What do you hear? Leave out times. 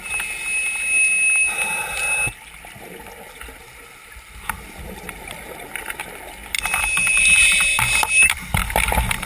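Underwater sound through a camera housing, typical of a scuba diver's regulator breathing.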